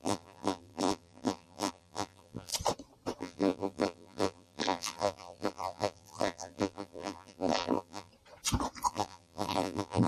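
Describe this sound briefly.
Close-up chewing of crunchy raw vegetables, raw bitter melon among them.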